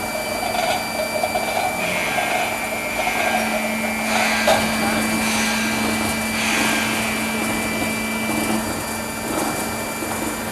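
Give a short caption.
Water-spray quench on a steel pipe induction quenching and straightening line: the quench jets hiss over the pipe while the line's machinery runs with a steady low hum.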